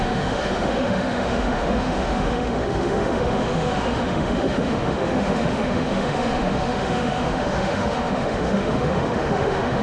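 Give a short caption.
Freight train of open-top hopper cars rolling past close by at speed: a steady loud rumble of steel wheels on rail with rhythmic clickety-clack from the car trucks. A faint high wheel squeal rides over it.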